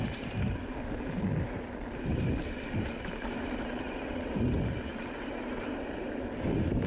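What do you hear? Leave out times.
Mountain bike ride heard from a bike-mounted camera: wind rushing over the microphone and tyres rolling on a dirt trail, with occasional low thumps as the bike goes over bumps.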